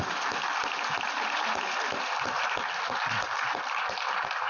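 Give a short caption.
Audience applauding; the clapping starts all at once and carries on steadily.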